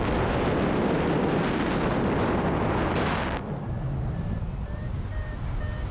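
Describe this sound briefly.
Wind buffeting the microphone during a paraglider flight: a loud, steady rushing with a heavy low rumble.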